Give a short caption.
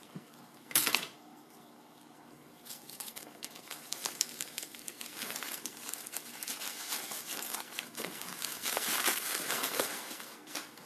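Plastic shipping mailer and brown paper wrapping being handled and opened by hand: continuous crinkling and rustling.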